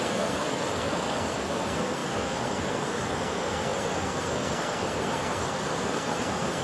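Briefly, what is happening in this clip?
Sea surf washing up a sandy beach: a steady rushing noise.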